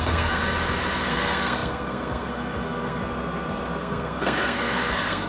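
Cordless screw gun running in two bursts, about a second and a half and then about a second, each with a rising whine as it spins up, backing out the screws on a water heater's sheet-metal vent pipe. A steady low hum runs underneath.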